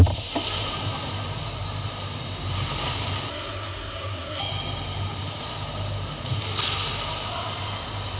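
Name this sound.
hockey puck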